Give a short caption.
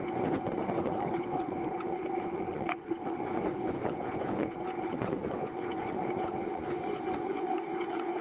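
Riding noise from a recumbent trike.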